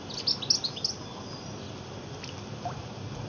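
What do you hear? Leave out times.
European goldfinch twittering.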